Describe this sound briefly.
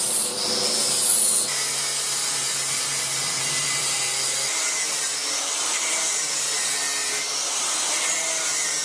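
Angle grinder's abrasive disc grinding flutes into a steel trapezoidal threaded rod to turn it into a tap, a steady grinding noise.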